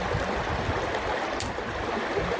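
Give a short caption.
Creek water flowing steadily, with a few sharp knocks over it.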